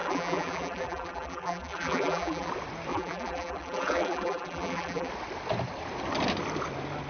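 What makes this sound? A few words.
water lapping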